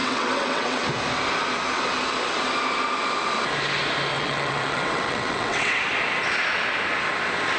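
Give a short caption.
Plate rolling machine running: a steady mechanical drone with a few faint whines that come and go.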